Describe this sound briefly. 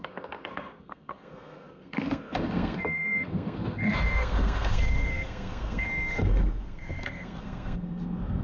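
Scattered knocks and clicks of handling.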